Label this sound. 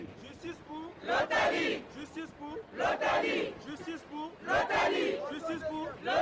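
crowd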